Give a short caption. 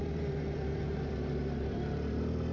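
ATV (quad bike) engine running while the quad is ridden along a dirt trail, heard from the rider's seat. The engine note rises and falls a little with the throttle.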